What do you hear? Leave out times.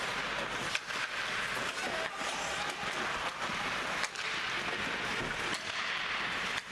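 Ice hockey in play: skates scraping and carving the ice.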